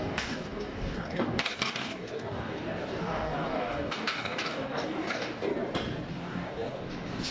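Metal clanks of a loaded barbell and its weight plates knocking against the steel bench-press rack, several sharp hits spread over a few seconds, as a failed bench press is racked with a spotter's help. Voices can be heard among the hits.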